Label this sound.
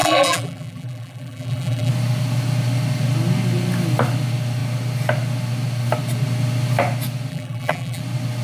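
knife chopping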